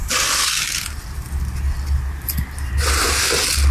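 Granular 12-12-12 fertilizer shaken from a plastic container and scattered onto bare soil: two short bursts of granules, the first just after the start and the second about two and a half seconds later.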